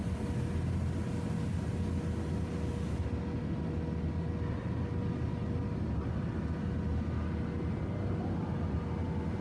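Lucas Precision floor-type horizontal boring mill running under power: a steady low machine hum with a few held tones. A high hiss stops about three and a half seconds in, one tone drops out a few seconds later, and a short rising whine comes in near the end.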